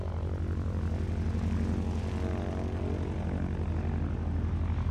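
Piston engine of a propeller aircraft running steadily at an even pitch, with a strong low hum.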